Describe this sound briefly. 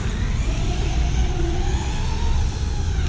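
Electric motor of a Remo Hobby Dinosaurs Master 5 RC monster truck whining, rising and falling in pitch as the truck speeds up and slows down on concrete, over a steady low rumble.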